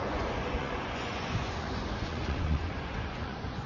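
Steady road-traffic noise with a city bus driving past close by, a low rumble under a general haze of traffic.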